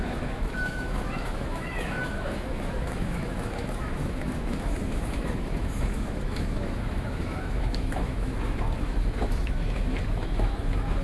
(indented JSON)
{
  "title": "Zhongxiao Fuxing Station, Taipei city - walking through MRT stations",
  "date": "2012-10-25 15:10:00",
  "latitude": "25.04",
  "longitude": "121.54",
  "timezone": "Asia/Taipei"
}